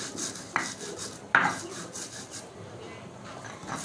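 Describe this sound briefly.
Stone rolling pin (lohoro) scraping back and forth over a flat grinding stone (silauto), crushing a wet, grainy paste, in repeated rough strokes. There are a couple of sharp stone knocks.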